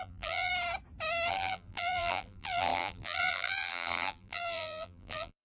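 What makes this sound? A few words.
puppy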